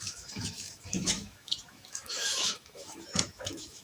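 Eating rice and potato curry by hand: fingers squishing and mixing rice on a steel plate, with chewing, in irregular soft clicks and squelches.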